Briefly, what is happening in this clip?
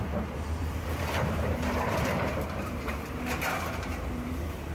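Heavy demolition machinery's diesel engine running steadily, with several crashes and cracks of breaking building debris.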